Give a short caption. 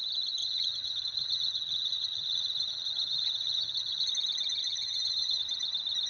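A loud, continuous high-pitched squeal from the running Mitsubishi 4G13 1.3-litre engine, holding one pitch that sags slightly lower over time, with a fast warble.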